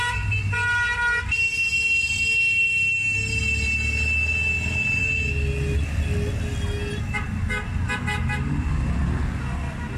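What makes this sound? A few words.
car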